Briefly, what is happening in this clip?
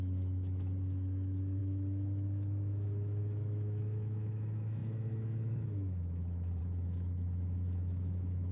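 Car engine and road noise heard from inside the cabin while driving.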